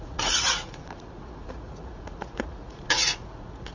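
Metal spatula scraping across the steel top of a Blackstone griddle, scooping up fried rice: two short scrapes, about half a second in and again about three seconds in, with a few light clicks between.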